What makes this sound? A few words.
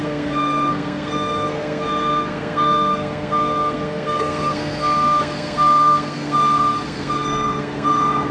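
forklift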